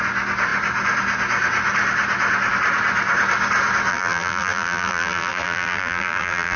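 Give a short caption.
N scale Union Pacific Challenger model's ESU LokSound V5 micro decoder playing a UP Challenger steam sound file through its tiny speaker as the locomotive runs.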